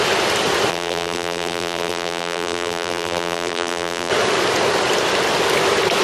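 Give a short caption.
Shallow, rocky mountain stream running over stones: a steady, unbroken rush of water.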